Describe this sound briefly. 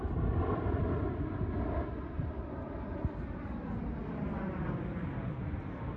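Aircraft passing overhead.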